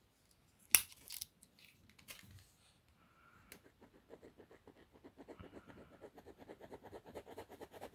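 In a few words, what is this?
pen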